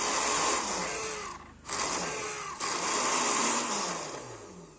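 Philips HR1731 blender's motor running with the jar off, in runs broken by short stops, then winding down and fading near the end.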